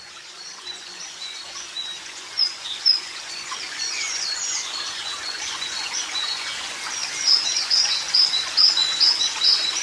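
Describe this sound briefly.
Birds chirping in quick repeated runs of short high notes, with a thin steady high whistle, over a soft steady hiss like running water.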